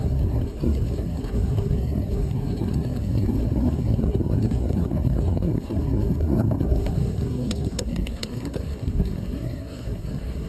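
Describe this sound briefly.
Wind buffeting the microphone of a camera on a moving bicycle: a loud low rumble that rises and falls.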